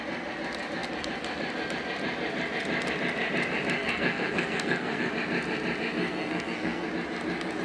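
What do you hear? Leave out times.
Lionel O-gauge Santa Fe 3751 steam locomotive and its Super Chief passenger cars rolling on three-rail track: a steady rumble of wheels with faint clicks at the rail joints.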